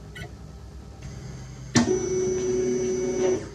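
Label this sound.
Morse code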